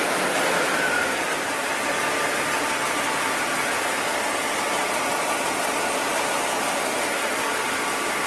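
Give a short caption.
Jeep 4.0-litre inline-six engine running steadily on a newly fitted crankshaft position sensor, with no misfires counted.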